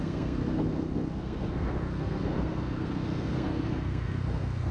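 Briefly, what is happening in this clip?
Small motorcycle's engine running at road speed, its note swelling and easing several times as the throttle opens and closes, under steady wind rush and road noise.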